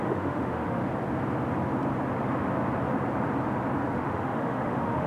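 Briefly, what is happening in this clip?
Double-stack intermodal container train's well cars rolling past, a steady rumble of steel wheels on rail with a faint steady high whine.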